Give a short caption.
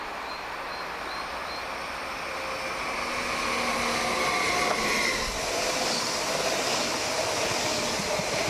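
Abellio Stadler FLIRT electric multiple unit coming into the platform.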